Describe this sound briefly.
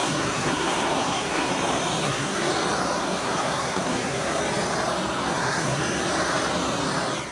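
Steady rushing hiss of a handheld heating tool passed over freshly poured epoxy, the usual step for popping surface bubbles.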